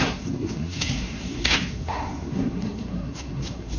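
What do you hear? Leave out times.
Hair-cutting scissors snipping through hair in short, irregular, faint clicks as a bob is cut into to soften its sections.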